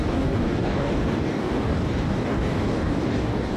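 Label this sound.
waterfall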